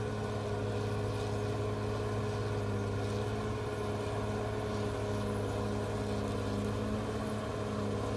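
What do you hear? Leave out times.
Caterpillar D6R bulldozer's diesel engine working under load as the blade pushes earth, a steady drone.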